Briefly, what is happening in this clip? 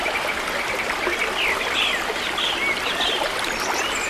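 Steady rushing of flowing water, like a stream.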